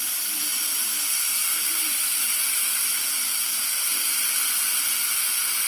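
Dental suction tube in the patient's mouth giving a steady, even hiss as it draws off air and saliva during soft-tissue surgery.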